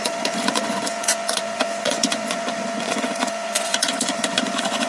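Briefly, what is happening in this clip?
Rapid, irregular small clicks and ticks of a screwdriver backing screws out of a plastic car centre console, with plastic wiring clips and connectors being worked loose. A faint steady tone runs underneath.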